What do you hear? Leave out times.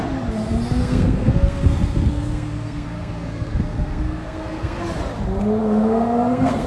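Drift car sliding through a corner in tyre smoke, its engine revving up and down again and again at high rpm, with tyre squeal.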